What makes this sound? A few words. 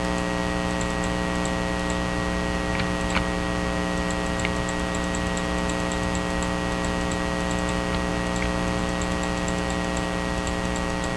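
computer mouse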